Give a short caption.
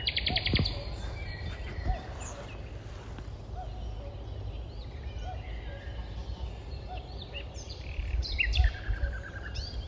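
Woodland songbirds singing.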